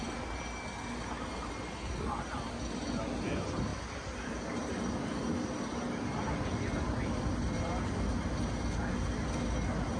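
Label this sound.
train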